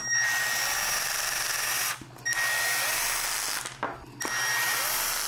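Cordless drill with a long Phillips bit running in three short spells, each starting with a steady whine, backing out the screws that hold the end cap on a metal e-bike battery case.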